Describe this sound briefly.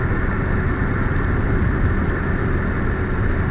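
Steady road and engine noise inside the cabin of a moving car: an even low rumble that holds level throughout.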